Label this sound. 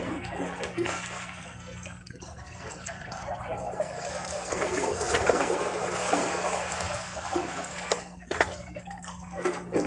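sea waves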